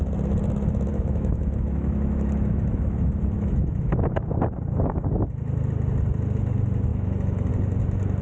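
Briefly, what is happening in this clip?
A group of vintage two-stroke scooters, Vespas and Lambrettas, riding past in a convoy with their engines running steadily.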